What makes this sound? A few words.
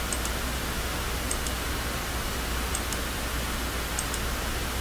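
computer mouse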